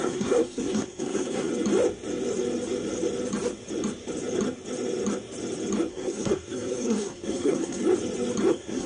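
Vevor 28-inch vinyl cutter plotting an intricate drawing with a pen: the carriage and paper-feed motors whir in quick, irregular stop-start strokes as the head darts back and forth. It is not super noisy.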